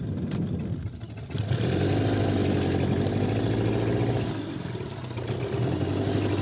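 A boat's outboard motor. After a few knocks at the start, the motor comes up to a steady run about one and a half seconds in, eases off briefly a little past halfway, then picks up again as the boat moves closer.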